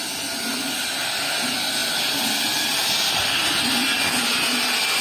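A steady hiss of noise that slowly grows louder, with a faint low murmur beneath it.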